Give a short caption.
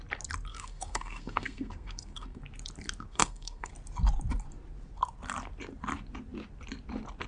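Close-miked biting and crunchy chewing of a Ferrero Rocher dark chocolate bar studded with hazelnut pieces. Sharp, irregular snaps come as the chocolate breaks between the teeth.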